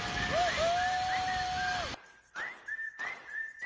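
Wind rushing over the microphone on a zipline ride, cutting off suddenly about two seconds in. A whistled tune runs through it with short gliding notes, and it carries on after the wind stops.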